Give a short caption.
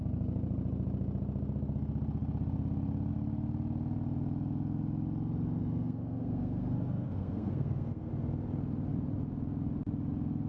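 Harley-Davidson V-twin motorcycle engine running under way.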